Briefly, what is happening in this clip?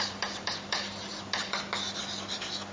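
Chalk writing on a chalkboard: a quiet run of short, irregular taps and scratches as a line of words is written.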